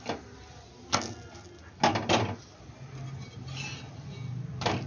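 Steel spatula on an iron tawa while a paratha cooks: about five sharp clinks and knocks, two of them close together about two seconds in, over a faint steady background.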